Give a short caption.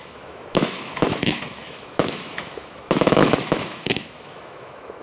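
Thunder Bomb multi-shot firework cake firing.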